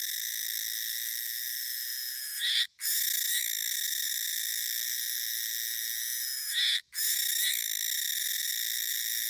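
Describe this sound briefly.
Kuroiwa's cicada (Meimuna kuroiwae) singing.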